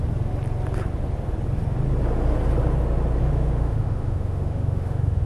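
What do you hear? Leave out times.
Small motorcycle engine running at low speed, with wind and road noise from the ride, a steady low rumble.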